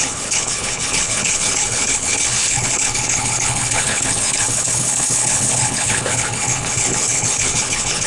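Oiled 1000-grit Grinderman stone on a guided sharpening rig, stroking back and forth along the edge of a very hard REX 121 steel knife. A continuous gritty scraping with many small ticks, the stone cutting smoothly.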